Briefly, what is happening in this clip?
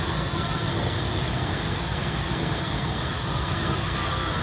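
Steady outdoor background noise, low and even, with faint short high chirps now and then.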